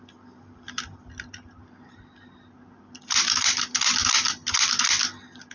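Plastic toy blowback pistol being worked by hand: a few light clicks about half a second in, then a rapid run of plastic clacking from the slide cycling for about two seconds, and a few more clicks near the end.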